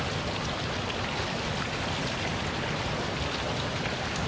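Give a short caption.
A dense mass of live eels writhing and slithering over one another around a lump of paste feed, making a wet, rain-like crackling patter.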